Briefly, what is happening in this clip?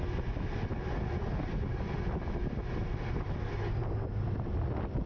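Ford 7.3 Power Stroke turbo-diesel V8 pulling a loaded trailer on the road, heard from the trailer behind the truck, with wind and road noise. The engine note shifts in pitch several times as it goes.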